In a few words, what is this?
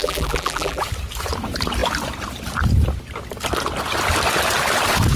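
water splashing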